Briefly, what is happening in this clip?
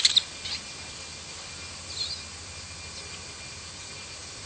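Brown-and-yellow marshbird calling in short, high notes.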